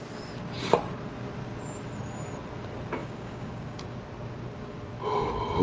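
A man drawing on a vape cartridge on its battery: a brief faint high whistle at the start, a click about half a second in, then a louder breath out with a hum near the end as the vapour is exhaled.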